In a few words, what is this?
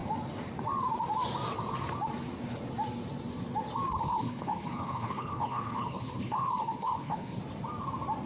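animal call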